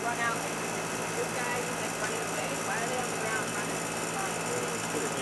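A machine motor running at a steady pitch, with a constant low hum, under faint indistinct voices.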